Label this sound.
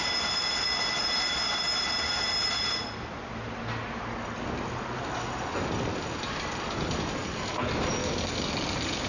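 signal bell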